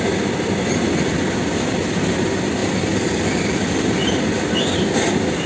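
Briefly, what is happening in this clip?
Loaded freight train's covered goods wagons rolling past at close range: a steady, dense rumble of steel wheels on the rails.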